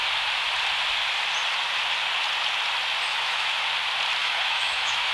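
Steady outdoor background hiss with faint, very high, short chirps of small birds about five times.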